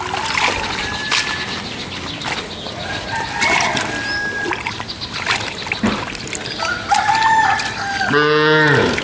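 A farm animal calls once, loudly, for about a second near the end, over light splashing from hands working in shallow muddy water.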